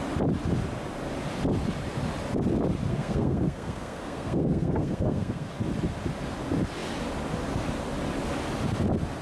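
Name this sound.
wind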